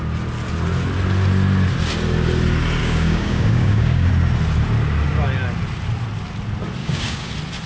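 A low motor-engine rumble, swelling twice and fading away, with faint voices behind it.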